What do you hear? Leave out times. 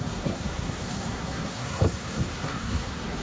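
Pressure washer running: a steady motor drone and the hiss of the water jet, with a few light knocks as the spray wand and hose are handled.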